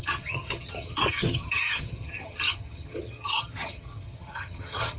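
Metal fork scraping and clicking against a plate several times, in short separate strokes, as food is picked up.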